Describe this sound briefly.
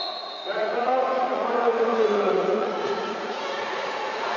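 Players and coaches shouting to each other across an echoing indoor pool hall during a water polo game.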